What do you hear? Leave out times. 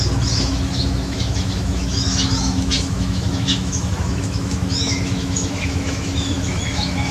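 A flock of small birds chirping in the trees, many short high calls overlapping continuously, over a low steady hum.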